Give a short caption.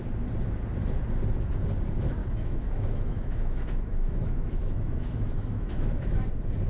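Double-decker bus running, heard from inside the cabin: a steady low rumble with a few knocks and rattles.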